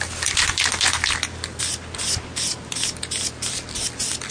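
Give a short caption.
Aerosol spray-paint can hissing in many short bursts as a coat of paint goes onto a scooter deck.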